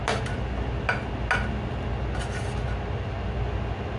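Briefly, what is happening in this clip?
Cookware sounds from serving eggs out of a nonstick skillet.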